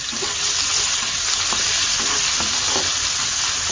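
Chopped onions sizzling in hot soybean oil in a frying pan, stirred with a slotted spatula that knocks and scrapes against the pan a few times.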